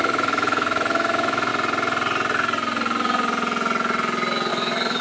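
Petrol engine of a remote-controlled flail mower running steadily with a rapid pulsing beat, its pitch dipping slightly about halfway through as the flail rotor cuts. The flails are set very low, close to the ground.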